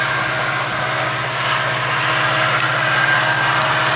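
Steady drone of a diesel train's locomotive engine as the train moves away.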